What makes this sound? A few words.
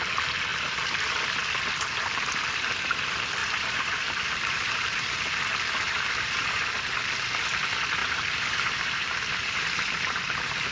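deep frying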